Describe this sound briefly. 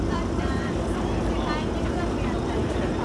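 Indistinct chatter from a waiting crowd over a steady low hum, unbroken throughout.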